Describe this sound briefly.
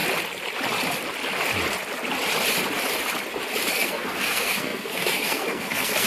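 Steady rush of a fast, shallow, muddy river flowing past reeds.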